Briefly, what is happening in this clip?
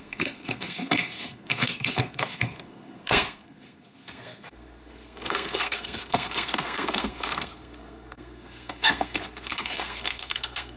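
Rustling, crinkling and clicking handling noises, irregular and close to the microphone.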